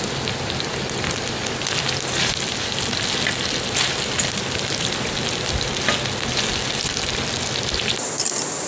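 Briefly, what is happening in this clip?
Pieces of meat frying on a hot griddle pan, sizzling with scattered pops and crackles.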